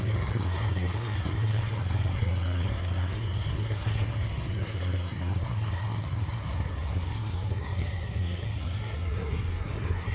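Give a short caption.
Two Canadian Pacific GE diesel-electric locomotives, an ES44AC and an AC4400CW, running under power as they pass with a freight train, a heavy low engine drone.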